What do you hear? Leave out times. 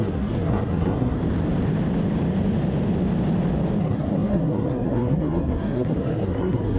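Sea-Doo GTX Pro 130 personal watercraft running steadily at speed, its engine and jet drive mixed with the hiss of spray and heavy wind noise on the microphone.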